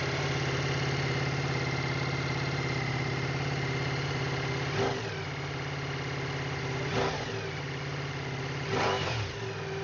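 Ducati Multistrada V4 S's V4 engine idling through its Sport Pack Akrapovic slip-on silencer, with three short throttle blips that rise and fall, about five, seven and nine seconds in.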